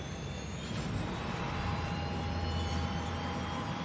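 Jet airliner engines running on the ground: a steady whine over a low rumble.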